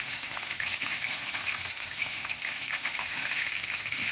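Cornflour-battered fish pieces deep-frying in hot oil in an aluminium wok: a steady sizzle with constant crackling. A slotted spatula stirs and turns the pieces in the oil.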